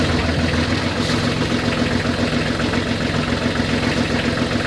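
Volvo Penta marine diesel engine running with an even, rapid throb, steady in rpm: the running is back to normal now that water has been drained from the fuel filters and air bled out of the fuel system.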